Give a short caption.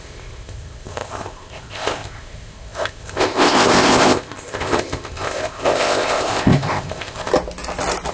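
Gloved hands handling and turning over a cardboard chocolate box.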